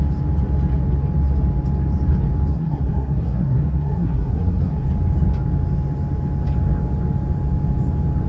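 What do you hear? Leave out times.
Tokyo Monorail car running, heard from inside the car: a steady low rumble with a constant whine over it, and a few faint clicks.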